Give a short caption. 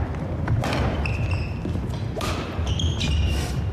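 Badminton rally.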